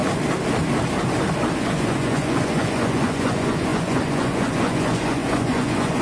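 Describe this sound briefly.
Shanbao PE 250×400 jaw crusher running loud and steady while crushing stone: a dense, fast, rhythmic clatter of rock breaking between the jaws over the noise of the running machine.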